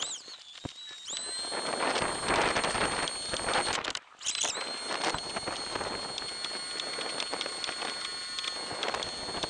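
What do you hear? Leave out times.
Jackson Flex Drive E electric kayak drive running at top speed: a steady high-pitched whine over a gusty rushing noise.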